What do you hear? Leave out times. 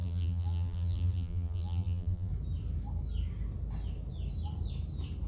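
Birds calling in many short, repeated falling chirps over a steady low hum.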